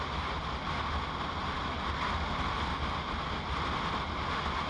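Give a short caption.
Steady rush of wind and road noise from riding a 2007 Yamaha Royal Star Tour Deluxe motorcycle at a steady speed, with a low engine drone underneath.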